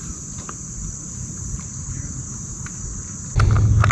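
Steady high-pitched insect chorus, with a few faint clicks and a low rumble coming in near the end.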